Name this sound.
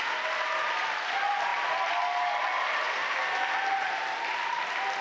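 crowd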